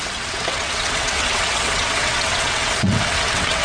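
Sliced carrot, onion and peppers sizzling steadily in a shallow layer of hot oil in a frying pan, with white vinegar just added. A short low thump about three seconds in.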